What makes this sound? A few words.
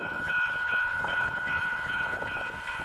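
crossing bell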